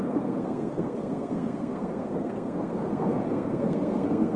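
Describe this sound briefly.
Sea waves washing on a rocky shore, with wind buffeting the microphone: a steady rushing noise.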